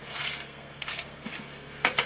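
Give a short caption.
Kitchen handling sounds.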